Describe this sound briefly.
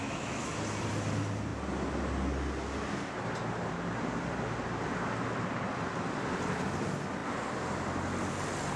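Steady road traffic noise with vehicle engines running nearby.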